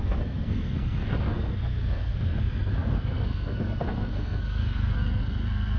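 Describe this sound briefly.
Wind buffeting the microphone of a moving motorcycle, over the low drone of its engine and tyres.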